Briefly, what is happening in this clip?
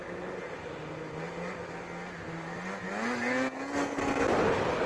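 Snowmobile engine revving up and down over and over as the throttle is worked.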